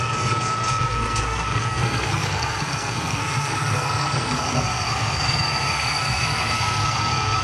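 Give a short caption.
Model freight train rolling past close by on a layout's track: a steady mechanical running noise of the locomotives' motors and the wheels on the rails, with a thin steady whine. It grows louder as the locomotives and cars come near.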